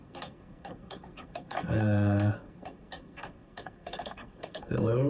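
Irregular sharp clicks of a computer's keyboard and mouse being worked, scattered through the stretch. Halfway through a person hums briefly, and a voice sounds near the end.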